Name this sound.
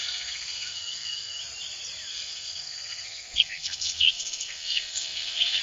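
birds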